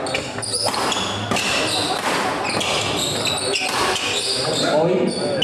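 Badminton doubles rally: rackets strike a shuttlecock several times, each hit sharp and echoing in a large hall, with voices and players' calls around it.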